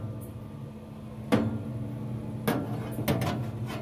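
Steel parts of a Grilla Grills Silverbac pellet grill being fitted back over the lit firebox, clanking several times, over the steady low hum of the running grill.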